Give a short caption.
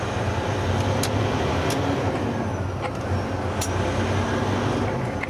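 Heavy truck's diesel engine heard inside the cab, running under load as the truck accelerates.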